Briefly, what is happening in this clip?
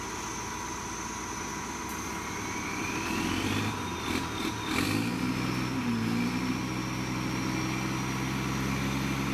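Bulldozer's diesel engine working under load.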